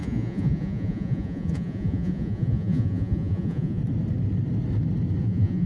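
Steady cabin noise of an airliner in flight: engines and rushing air as an even, deep rumble, heard from inside the passenger cabin, with a few faint clicks.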